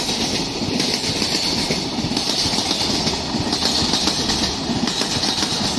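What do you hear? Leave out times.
A freight train of container flatcars passing close by, its wheels clacking over the rail joints in a steady rhythm.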